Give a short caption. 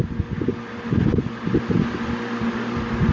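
Air buffeting the microphone.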